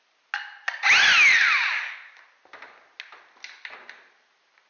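Handheld power drill run in one short burst on a motorcycle engine's valve cover, its motor whine falling in pitch as it winds down. Then a few light metal clicks and knocks as the cover is handled.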